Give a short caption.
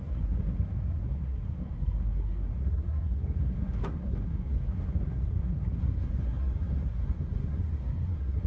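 Cabin noise of a Boeing 777-300ER airliner landing.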